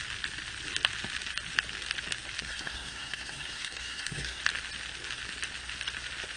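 Underwater coral reef ambience: a faint, continuous crackle of many scattered clicks and snaps, typical of snapping shrimp on a reef, over a low steady hum.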